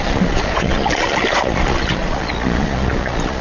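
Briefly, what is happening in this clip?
Choppy lake water slapping against the hull of a small fishing boat, with wind rumbling on the microphone.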